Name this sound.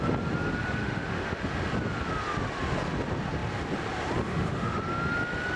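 siren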